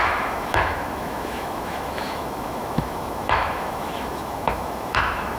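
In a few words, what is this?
wooden stake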